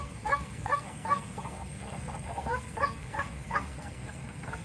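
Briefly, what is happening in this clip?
Decoy white-breasted waterhen calling.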